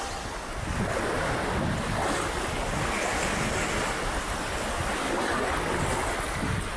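Small lake waves lapping and washing on a sandy beach, with wind buffeting the microphone.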